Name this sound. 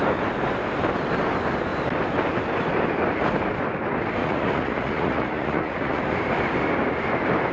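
wind noise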